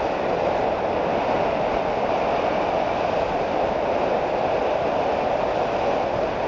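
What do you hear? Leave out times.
Steady, loud rush of airflow over a wing-mounted GoPro on a hang glider in flight, with no breaks.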